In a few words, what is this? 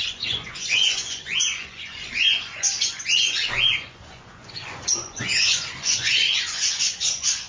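bird flock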